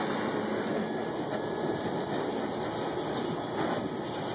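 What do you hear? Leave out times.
A steady drone of running engines with a rushing noise over it.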